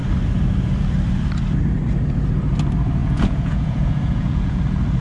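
Mercedes-AMG GT S twin-turbo V8 idling steadily with a low, even rumble, with a few light clicks and knocks partway through.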